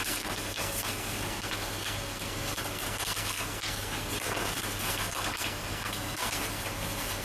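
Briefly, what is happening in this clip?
Thin plastic vacuum-sealer bag crinkling and crackling in irregular bursts as it is handled and filled by hand, over a steady low hum.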